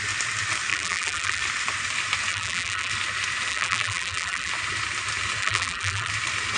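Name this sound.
frying food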